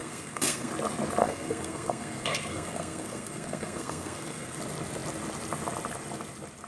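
Pot of taro and pork soup bubbling at a simmer, a faint steady bubbling with small pops, with one sharp knock about half a second in, likely the ladle against the pot; the bubbling drops away near the end.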